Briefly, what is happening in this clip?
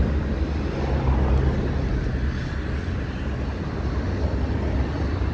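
A train moving through a railway yard.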